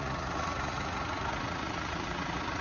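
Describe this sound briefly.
Engine driving a MOLE tree transplanter, running steadily under work, its note dropping and rising a few times.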